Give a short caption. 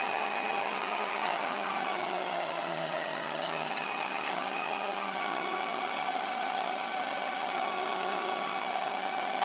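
A motor-driven machine running steadily with a hiss and a whine.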